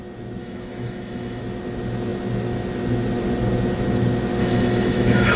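A steady low electrical hum from a kitchen appliance, slowly getting louder, broken near the end by one short, sharp burst of noise.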